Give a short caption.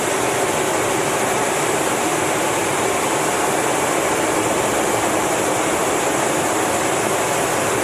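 Steady cockpit noise inside a twin-engine F/A-18 Hornet in flight: engine and airflow noise with a faint high whine, unchanging throughout.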